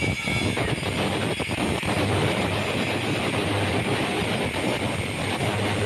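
Makita electric angle grinder running steadily, its disc grinding down weld joints on a steel loom frame.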